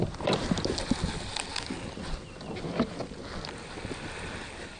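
Clunks and clicks of fishing gear being handled in a plastic kayak, loudest about half a second in, then fainter scattered knocks.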